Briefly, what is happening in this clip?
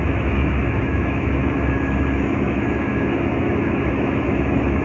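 Steady mechanical hum and rush of air from a large fan running, with a constant low tone and no bangs or knocks.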